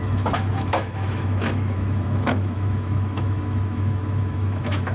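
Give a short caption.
Horizon BQ-270 one-clamp hotmelt perfect binder running through its binding cycles.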